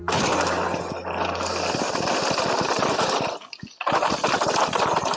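Mountain bike riding over a rough dirt trail: a loud, dense rattle of tyres on the ground and the bike clattering, with wind noise. It breaks off briefly about three and a half seconds in, then resumes.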